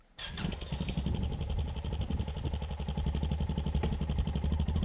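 Yamaha Ténéré motorcycle engine coming in suddenly about half a second in and running steadily with a fast, even firing pulse.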